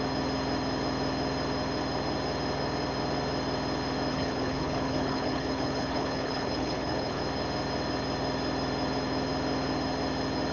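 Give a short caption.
Electrolux EWF9042R7WB front-loading washing machine spinning its drum at a steady high speed with a whine.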